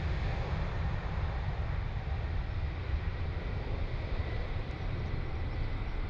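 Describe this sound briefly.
Boeing 777-200 twin jet engines at takeoff thrust as the airliner lifts off and climbs away: a loud, steady low rumble.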